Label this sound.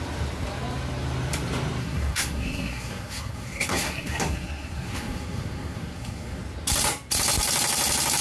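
impact wrench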